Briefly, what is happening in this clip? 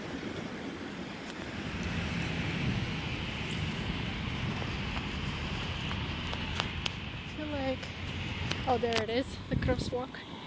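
Steady outdoor background noise of wind and distant traffic.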